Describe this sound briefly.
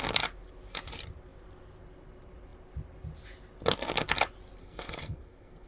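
A deck of oracle cards being shuffled by hand.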